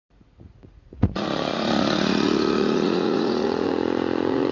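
A sharp click about a second in, then a motorcycle engine running loudly at steady revs.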